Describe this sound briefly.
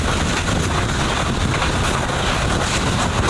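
Passenger coaches of the Green Line Express running at speed: a steady rumble of wheels on rail with many quick clicks and the rush of air past the open side of the coach.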